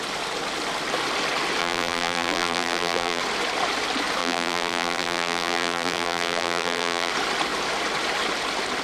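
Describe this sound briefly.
Fast river water rushing over a rock bar and between boulders, a steady rush of rapids.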